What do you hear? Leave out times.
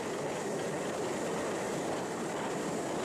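A long rake of narrow-gauge slate wagons rolling past, their iron wheels rattling and clicking steadily over the rails.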